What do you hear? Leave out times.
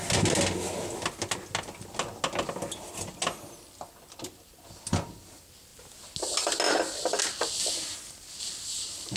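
Sheet-metal refrigerator back panel and its screws being handled: scattered metallic knocks and clinks.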